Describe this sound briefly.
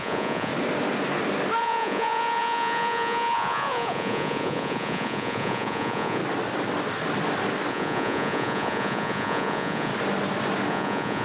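Storm effects.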